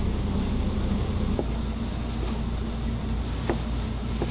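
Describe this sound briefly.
Chef's knife chopping onion on a plastic cutting board: a run of sharp taps as the blade strikes the board, over a steady low hum.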